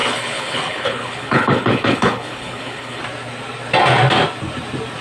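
Kitchen knocks: a quick run of sharp wooden and metal knocks about one and a half seconds in, then a louder clatter about three and a half seconds in. Underneath is the faint sizzle of ground pork frying in an aluminium pot on a gas burner.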